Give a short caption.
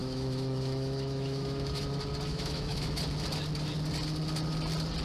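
Nissan Micra rally car's 1.0-litre engine, heard from inside the cabin, pulling hard with the revs climbing slowly.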